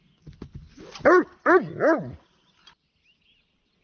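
Dog barking three times in quick succession, about a second in.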